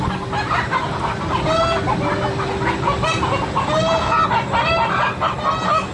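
Chickens clucking over and over, with a few longer rising-and-falling calls among quick clucks: alarm calls at grisons prowling in the thicket below their roost.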